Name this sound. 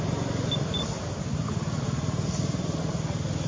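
ambient rumble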